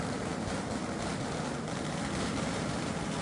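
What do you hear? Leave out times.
A long string of firecrackers going off in a dense, continuous crackle.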